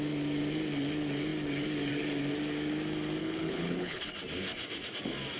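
Diesel pickup truck engine held at full throttle and steady high revs while pulling a weight-transfer sled. The engine note stops abruptly about four seconds in as the pull ends, followed by a rougher, noisier stretch.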